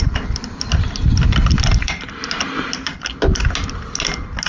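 Irregular metallic clicks and clinks from a 16 mm spark plug socket on an extension bar being turned in the plug well of a Kawasaki Z1000 engine, working a loosened spark plug out.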